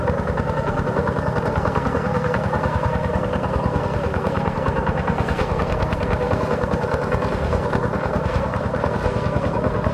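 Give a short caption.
Kubota RT140 single-cylinder horizontal diesel engine on a two-wheel walking tractor, running steadily with a fast, even chug as the tractor works a rice paddy on cage wheels.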